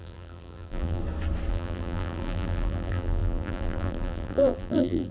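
Hands scrubbing shampoo into a toddler's wet hair: a steady rubbing, starting about a second in. Near the end the child makes a few short vocal sounds.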